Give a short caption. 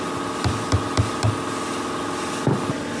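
An aluminium motor cooling fan being knocked onto the motor shaft through a rubber sleeve.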